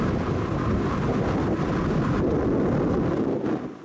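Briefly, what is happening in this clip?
Strong thunderstorm outflow wind buffeting the microphone, coming in gusts.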